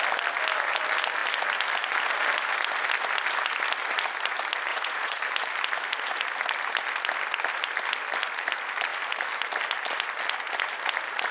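A hall crowd of several hundred people applauding steadily, with a shout or two of cheering near the start.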